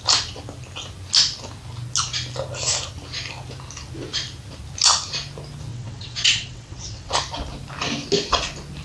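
Close-up chewing of a mouthful of rice and fish curry eaten by hand, with wet mouth noises and several sharp lip smacks spaced irregularly a second or more apart.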